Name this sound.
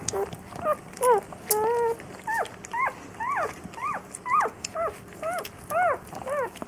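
puppy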